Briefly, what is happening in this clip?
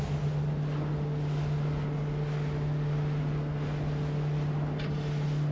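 Outboard motor running steadily at cruising speed, with water rushing past the hull and wind on the microphone.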